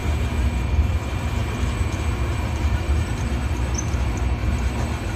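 Syil X7 CNC mill running: a steady low hum with hiss and faint, thin high-pitched whines over it.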